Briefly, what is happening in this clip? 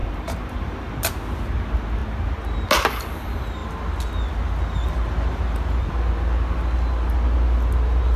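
Metal clicks and clacks from a 37mm launcher being handled and reloaded at a table.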